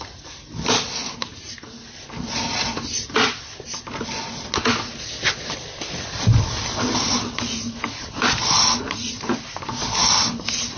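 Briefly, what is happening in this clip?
Sewer inspection camera's push cable being pulled back out of the line in steady strokes.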